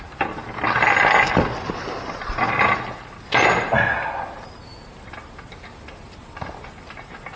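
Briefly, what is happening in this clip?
Handling noises of work on a truck's steering tie rod.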